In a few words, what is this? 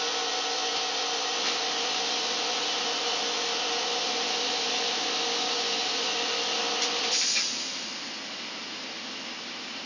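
machine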